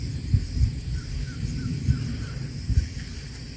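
Outdoor ambience with an uneven low rumble of wind on the microphone and a faint steady insect hiss; a bird chirps a quick run of about six short notes a little over half a second in.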